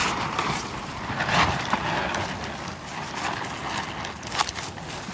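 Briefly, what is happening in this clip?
Knife scraping charred hair and skin off a singed goat head: irregular short scrapes and clicks.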